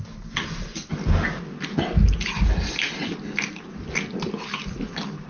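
Scattered quiet clinks and scrapes of spoons against a wok and steel bowls while people eat, a small tap every half second or so.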